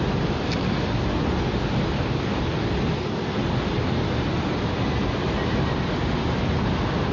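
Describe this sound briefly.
Steady low rumble of a long escalator running downward, heard while riding it, with a crackly rustling texture over it.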